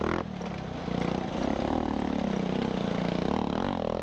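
Motorcycle engine running on the move, its pitch rising and falling over a steady rush of noise.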